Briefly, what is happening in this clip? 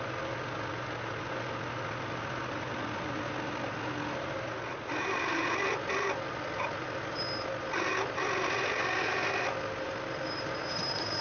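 Metal lathe running steadily.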